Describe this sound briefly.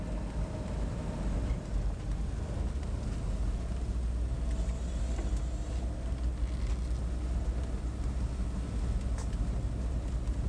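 Vehicle driving slowly on a dirt road, heard from inside the cab: a steady low engine and tyre rumble.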